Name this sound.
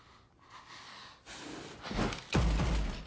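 gunshot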